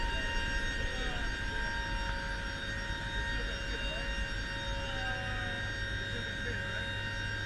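Steady drone of a C-130J's four Rolls-Royce AE 2100D3 turboprop engines and propellers in flight, heard from inside the cargo hold as a deep hum with several fixed, steady tones over it.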